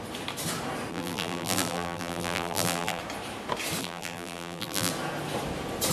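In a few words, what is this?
press brake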